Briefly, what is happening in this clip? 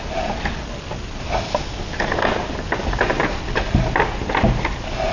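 Light plastic taps and clicks as a toy horse and doll are handled and set on a tabletop.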